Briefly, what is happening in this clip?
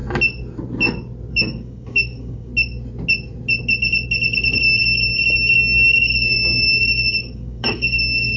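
Klein breaker finder receiver beeping as it is passed over the breakers.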